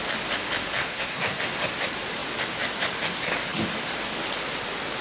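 Felting needle stabbing repeatedly into wool, faint soft ticks at about five a second, thinning out after a couple of seconds. A single louder knock just before the four-second mark as the needle tool is set down on the work surface.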